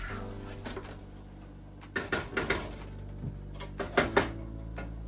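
Wooden spoon and pans clattering on an electric stovetop as a frying pan's contents are stirred: a run of sharp knocks about two seconds in and another about four seconds in.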